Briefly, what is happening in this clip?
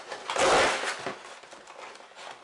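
Cardboard shipping box being cut open with a craft knife and unpacked by hand: cardboard scraping and tearing, flaps and paper rustling and crackling in irregular bursts.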